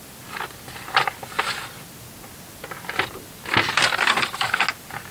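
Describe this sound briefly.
Hands handling the radio's wiring harness and plastic connectors.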